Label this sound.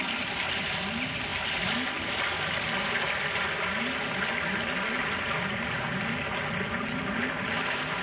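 soundtrack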